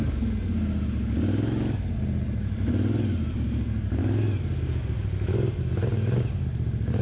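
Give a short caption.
Can-Am Outlander XMR 850 ATV's V-twin engine running under load, revving up and down.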